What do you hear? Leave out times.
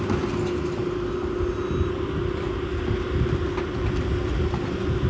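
Heavy equipment engine running steadily with a constant hum.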